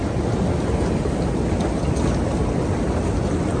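Steady rushing and bubbling of an outdoor hot tub's churning jet water, deep and even throughout. Right at the end a man's voice calls out briefly.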